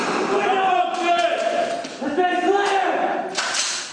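Men shouting in drawn-out calls, with a short burst of hiss near the end.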